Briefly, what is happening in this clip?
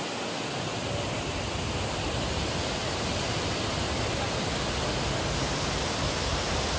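Steady rushing of fast-flowing stream water at a water crossing on a mountain track.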